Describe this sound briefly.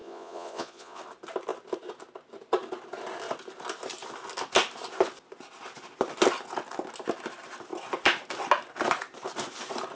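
Utility knife cutting through the packing tape on a cardboard box, with the tape ripping and the cardboard scraping.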